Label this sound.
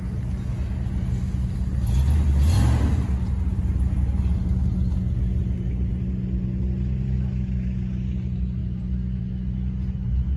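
car engine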